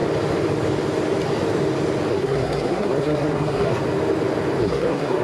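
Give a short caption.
Ice-slurry pumping rig running steadily: a loud, even machine hum with several steady tones over a broad hiss, as the pump pushes very high ice-fraction (about 84% ice) slurry through the hose.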